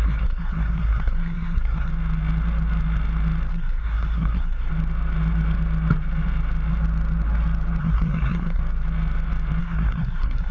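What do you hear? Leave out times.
Jeep engine running at a steady low pace while driving through snow, a constant low drone with no revving.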